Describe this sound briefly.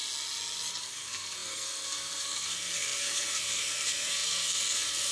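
Electric grinder motor running with a low hum.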